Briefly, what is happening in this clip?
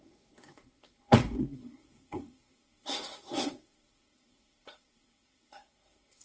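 Plastic clunks and knocks as a blender jug is handled and lifted off its motor base.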